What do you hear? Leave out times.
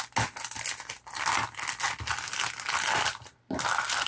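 Clear plastic kit bag crinkling and rustling as it is handled and pulled open.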